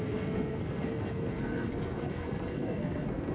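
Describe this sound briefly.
A 250 W 24 V brushed DC motor in a DIY friction drive whining as its roller drives the tricycle's tyre, over steady road noise.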